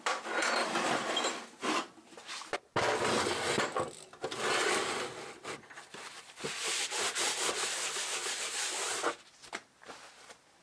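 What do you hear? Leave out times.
Rusty steel tool box being slid and handled, with scrapes and knocks.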